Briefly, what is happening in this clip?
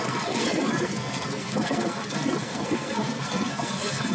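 A motor vehicle's engine running steadily as it travels along a road, with a rushing road noise underneath.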